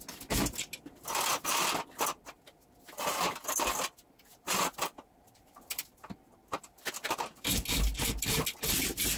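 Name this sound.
cutting torch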